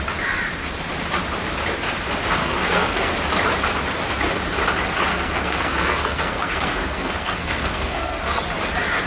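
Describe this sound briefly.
Steady rain falling on puddles and wet ground, a dense pattering of drops, with a few faint short bird calls.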